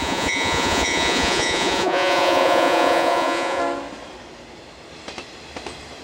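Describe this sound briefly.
Freight diesel locomotive's multi-chime air horn sounding three long blasts as the train passes close by. Between and after the blasts come the rumble and clatter of autorack freight cars rolling over the rails.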